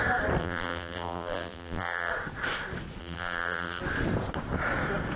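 Indistinct, distant voices, with a single sharp click a little before the end.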